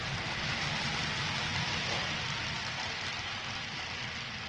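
Sound-decoder diesel engine sound of an HO-scale EMD GP9 model locomotive, a steady hiss over a low rumble, slowly fading out over the second half.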